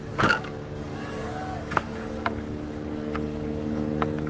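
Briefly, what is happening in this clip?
An engine or motor running steadily, a low hum of several pitches.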